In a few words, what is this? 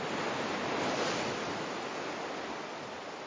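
ocean waves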